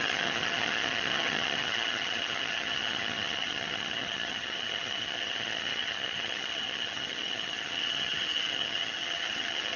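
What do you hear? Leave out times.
Suzuki GSR750's inline-four engine running on the move under steady wind roar.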